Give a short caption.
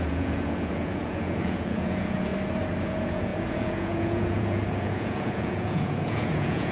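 Diesel city bus heard from inside near the front, its engine and drivetrain running with a steady whine that slowly rises and falls with speed.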